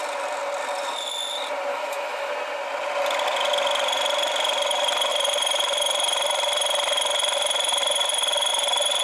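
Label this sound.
milling machine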